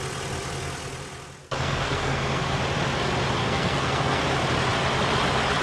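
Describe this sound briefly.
Kominato Railway KiHa 200-series diesel railcar, its engine running steadily as it nears and passes at close range, growing louder.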